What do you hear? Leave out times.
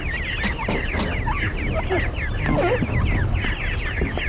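Grey francolin chicks peeping continuously: a dense stream of rapid, high, downward-sliding cheeps.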